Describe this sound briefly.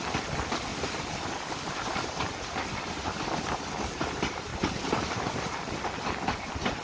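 BR Standard Class 4 4-6-0 steam locomotive 75014 Braveheart and its train running along the line, heard from aboard the train: a steady rumble of wheels on rail with frequent irregular clicks and knocks.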